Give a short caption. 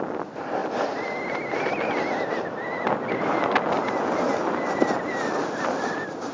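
Wind rushing over the microphone while sliding down a groomed ski run, with the steady hiss and scrape of edges on packed snow and a few sharp knocks from bumps.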